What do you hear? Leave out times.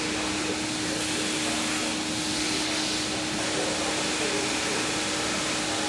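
Knife-blade grinding machines running with a steady hum and hiss, broken by a few short clicks.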